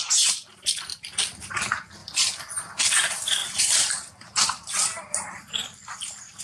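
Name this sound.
macaque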